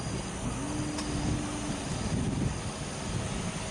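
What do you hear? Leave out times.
Jet airliner engines running on the ground.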